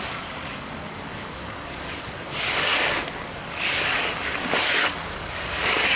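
Zipper on a Night Cat hammock tent's mosquito-net door being pulled shut from inside in four short rasping strokes, the loudest about five seconds in.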